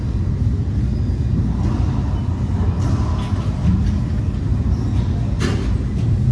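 Steady low rumble, with a single sharp crack a little past five and a half seconds in.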